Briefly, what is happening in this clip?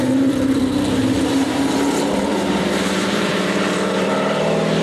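Cars driving past one after another on a wet race track, their engines rising in pitch as they accelerate, over the hiss of tyres on standing water.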